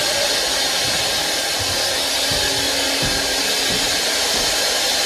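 A steady rushing hiss, like air blown by a fan or heater, holding an even level throughout.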